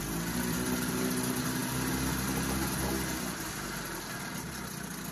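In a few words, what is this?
outboard motor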